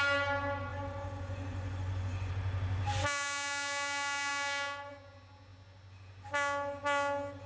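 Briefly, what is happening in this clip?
Diesel locomotive horn sounding for a grade crossing.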